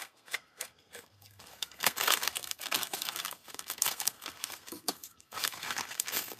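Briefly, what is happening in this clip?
Foil-lined plastic snack bags crinkling and rustling in repeated bursts as they are handled and torn open.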